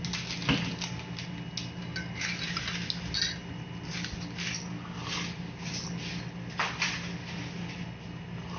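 Metal teaspoon clinking against a ceramic coffee mug as the coffee is stirred, with scattered clinks throughout, over a steady low hum.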